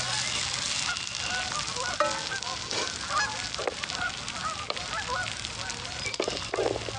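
A flock of geese honking: many short overlapping calls, with a few louder ones standing out.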